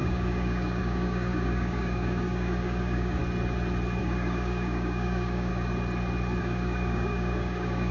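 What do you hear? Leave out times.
Aquarium equipment running with a steady, even hum.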